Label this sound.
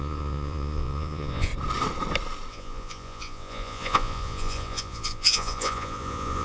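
boat engine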